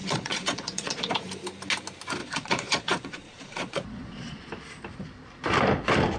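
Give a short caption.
Plastic cooling-fan shroud being handled and pushed into its clips at the radiator: a run of quick, irregular clicks and taps.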